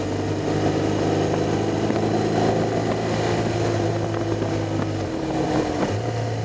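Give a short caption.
BMW R 1200 GS boxer-twin engine running while the motorcycle is under way, with wind and road noise.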